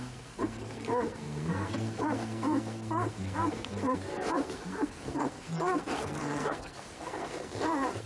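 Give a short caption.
Days-old poodle puppies squeaking and whimpering in many short cries that rise and fall, one after another, as they jostle for a teat to nurse.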